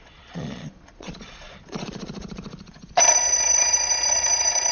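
Twin-bell alarm clock ringing loudly, starting abruptly about three seconds in. Before it come a few low, rasping sounds.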